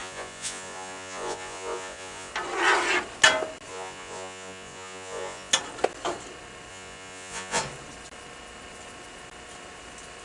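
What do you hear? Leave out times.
Kitchen clatter of a utensil working in a pan on the stove while gravy is stirred.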